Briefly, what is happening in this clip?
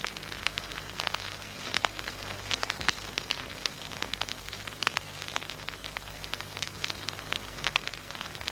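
Small wood campfire crackling, with a dense, steady run of small sharp pops and snaps.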